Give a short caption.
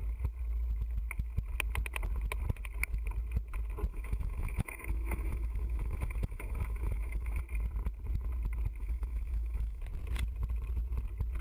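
Mountain bike riding fast down a dirt and gravel trail, heard from a camera mounted on the bike. Wind rumbles on the microphone throughout, with frequent clicks and rattles as the bike goes over bumps.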